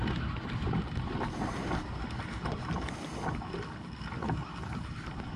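Wind buffeting the microphone, with water lapping at a kayak's plastic hull and scattered light clicks.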